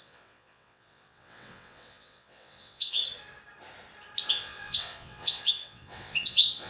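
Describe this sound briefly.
Caged songbird calling in short, sharp chirps, several in quick succession at a time.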